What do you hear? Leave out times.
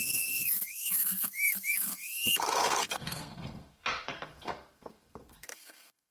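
A handheld rotary tool with a cut-off disc whines, its pitch wavering as it cuts a thin metal sheet.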